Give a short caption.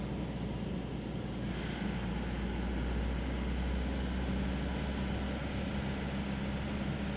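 Car engine and road noise heard from inside the cabin while driving: a steady low hum.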